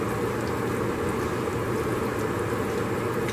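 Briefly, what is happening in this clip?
A large pot of seafood-boil broth boiling on the stove: steady bubbling with scattered small pops.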